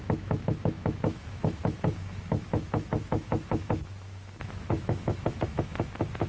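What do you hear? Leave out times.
A hammer striking a hard surface, used as a loud noise stimulus to test the isolated dog's head for reflexes.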